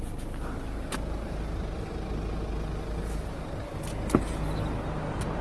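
BMW 520d's four-cylinder diesel engine idling, a steady low hum heard from inside the cabin, with a single sharp click about four seconds in.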